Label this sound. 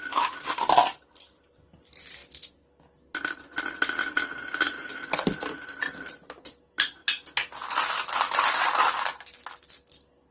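marbles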